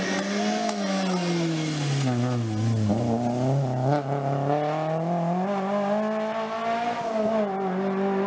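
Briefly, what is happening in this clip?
Rally car, a Fiat Seicento, running hard through a stage corner.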